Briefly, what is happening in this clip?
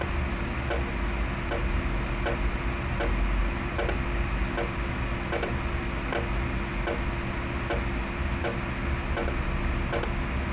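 Notation-software playback of a snare drum sticking exercise: single strokes, evenly spaced at a slow tempo like a ticking clock, over a steady hum.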